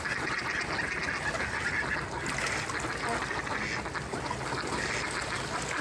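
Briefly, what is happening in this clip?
A flock of mallards quacking and chattering, many calls overlapping.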